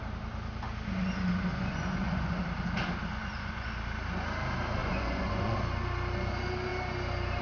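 Massey Ferguson 260 tractor's diesel engine running under load as it hauls a brick-laden trailer over rough dirt, with a low steady drone that surges about one and a half seconds in and grows louder from about four and a half seconds in.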